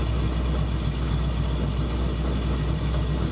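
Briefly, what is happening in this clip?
Dodge Charger's V8 running at a steady idle on a chassis dynamometer.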